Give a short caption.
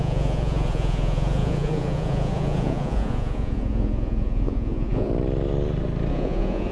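KTM 390 Adventure's single-cylinder engine running under way on a ride, its pitch climbing under acceleration several times.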